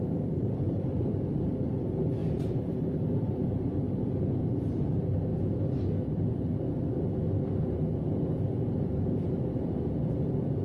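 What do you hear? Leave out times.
Propane gas forge burner running steadily, a constant rushing roar heating the steel, with a few faint light metal clinks now and then.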